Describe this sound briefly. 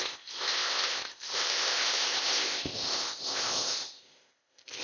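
Leaf blower run in long bursts of throttle with brief dips, its engine pitch rising and falling.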